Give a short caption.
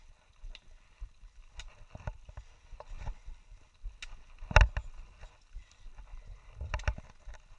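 Footsteps on a rocky trail: irregular knocks and scuffs.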